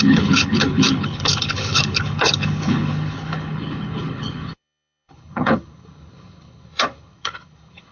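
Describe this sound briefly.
Irregular metallic clicks and clinks of hand tools and bolts on a car alternator and its mounting, heard over a low steady hum.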